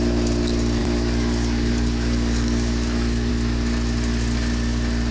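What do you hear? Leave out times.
Steady low mechanical hum made of several held tones over a faint even hiss, unchanging throughout.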